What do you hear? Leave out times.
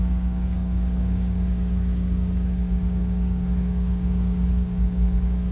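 Steady low hum with a stack of even overtones, with a few faint ticks and clicks over it.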